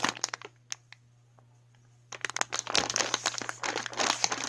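Plastic squishy packaging crinkling as it is handled: a short burst of crinkling at the start, a pause of about a second and a half, then steady crinkling from about two seconds in.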